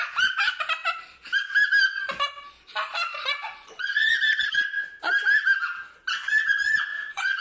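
A young boy imitating a witch: a string of high, screechy cackling cries, one after another roughly once a second with short breaks between.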